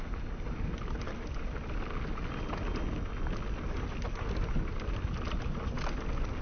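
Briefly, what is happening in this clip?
Specialized Turbo Levo electric mountain bike riding fast down a dirt trail: tyres crackling over loose dirt and stones, with many sharp clicks and clatters from the bike and a low rumble of wind on the microphone.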